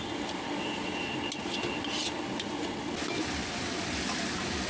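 Tomato and ground-spice masala sizzling in oil in a large metal kadai while a spatula stirs it, scraping and knocking sharply against the pan a few times.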